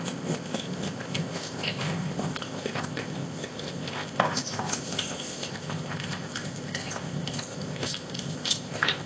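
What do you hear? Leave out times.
Close-miked chewing and small wet mouth clicks of someone eating stir-fried minced pork and mashed potatoes.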